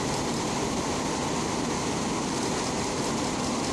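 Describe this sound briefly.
Rushing white water of river rapids and a waterfall: a steady, unbroken wash of water noise.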